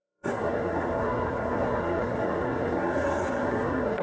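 Silence, then a steady hum made of many held tones that starts abruptly about half a second in.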